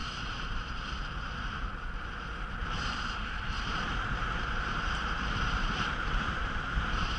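Steady hiss of skis or a board sliding fast over snow, with wind rushing on the microphone.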